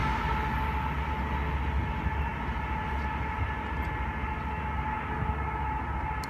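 Union Pacific freight train with a locomotive at its rear rolling away, a steady low rumble with a steady high ringing tone over it, slowly fading as it recedes.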